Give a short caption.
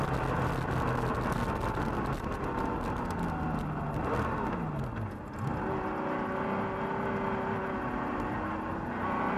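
Air-cooled 3.2-litre flat-six of a 1985 Porsche 911 Carrera heard from inside the cabin, driven hard: revs climb and fall repeatedly through acceleration, gearshifts and braking.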